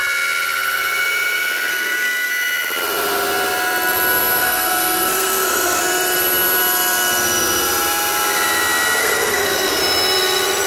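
A loud, dense drone of many steady high tones layered over a hiss, thickening in its lower range about two and a half seconds in.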